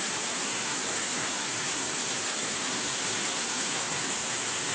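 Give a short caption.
Waterfall in heavy flood: a torrent of water rushing and crashing down a rock slope, a loud, steady rush of noise.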